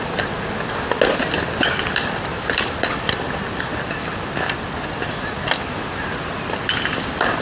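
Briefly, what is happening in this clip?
A scatter of short, sharp clicks and taps over a steady hiss.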